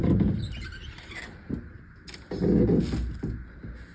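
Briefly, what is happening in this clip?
Louvered closet doors being opened and shut.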